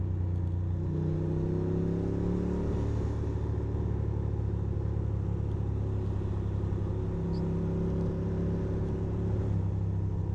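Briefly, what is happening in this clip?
The 2006 Ducati Monster 620's air-cooled V-twin engine running under way in traffic, its revs rising and falling several times as the rider accelerates and eases off.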